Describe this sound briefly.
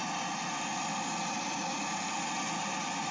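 D-10 model steam engine driving a model paddle steamer, running steadily with a continuous rushing hiss.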